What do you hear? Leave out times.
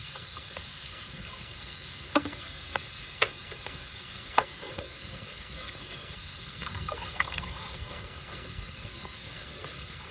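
Firewood crackling in a clay stove, with sharp pops scattered through, under a pot of sticky rice that is simmering and being stirred with a wooden spoon.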